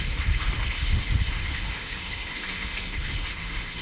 Salkeld Rd, Langwathby, Penrith, UK - Water Running through Drain, Crows in the Background
A short recording of water running through an underground drain in Langwathby after heavy rainfall. Recorded using the internal microphones of the Zoom h1. The sound of voices and crows can also be heard.
England, United Kingdom